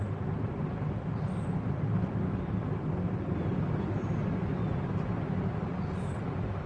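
Encon Crompton Greaves Princess ceiling fan running steadily: an even hum and whoosh of the motor and spinning blades.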